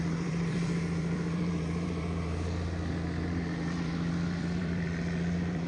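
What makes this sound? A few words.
truck engine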